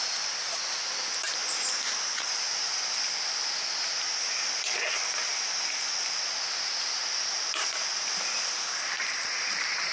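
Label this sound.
knocking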